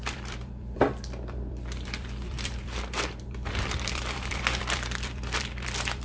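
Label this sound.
plastic bag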